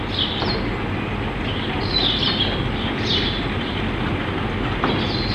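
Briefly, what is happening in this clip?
Two EMD G22AR DC-class diesel locomotives running steadily as they slowly haul a train of loaded log wagons, with a steady low rumble. Birds chirp repeatedly at high pitch over it.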